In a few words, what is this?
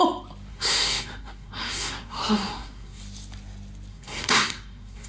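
woman's voice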